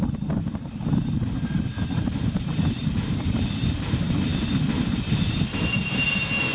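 Radio-controlled YF-23 model jet's engine during its takeoff roll: a steady low roar, joined about five and a half seconds in by a high whine that edges up in pitch.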